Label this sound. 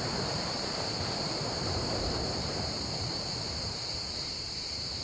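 sea waves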